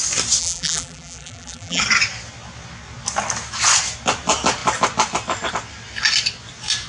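Newborn long-tailed macaque giving short, high-pitched squeaks and cries, with a fast run of short calls, about seven a second, near the middle.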